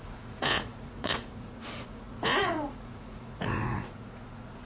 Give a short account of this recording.
My friend's wonderful pig, Hank, shuffling and scampering around her house and yard. Sony PCM D50